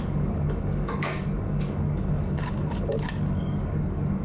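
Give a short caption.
Stainless steel cookware clinking and clattering a few times as it is handled.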